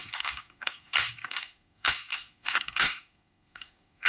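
Ratchet screwdriver with a hollow plastic handle being twisted in the hands as its screw-on end cap is unscrewed to reach the bits stored inside: four short bursts of clicking and rattling, then a faint tick near the end.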